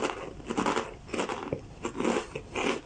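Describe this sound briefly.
Close chewing of a mouthful of Crunchchips spare ribs flavour crisps.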